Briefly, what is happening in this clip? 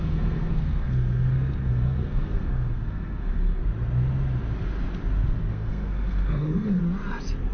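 Car driving, heard from inside the cabin.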